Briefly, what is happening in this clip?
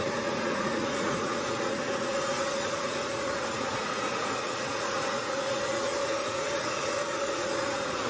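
Hoover FloorMate Edge wet floor cleaner running steadily as it is pushed over wet tile.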